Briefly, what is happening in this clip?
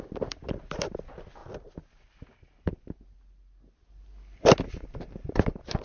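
Handling noise.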